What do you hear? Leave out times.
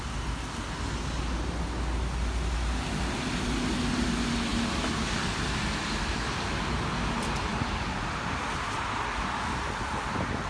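Road traffic on a rain-wet city street.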